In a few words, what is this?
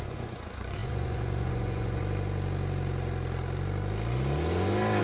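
diesel engine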